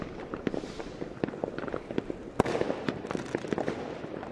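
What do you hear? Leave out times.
Crackling fire: a continuous mass of irregular pops and crackles over a steady low rush.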